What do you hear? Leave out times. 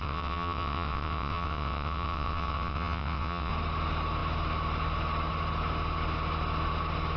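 Cessna 150's four-cylinder Continental O-200 engine and propeller droning steadily in cruise, heard inside the cockpit, with wind noise around the cabin.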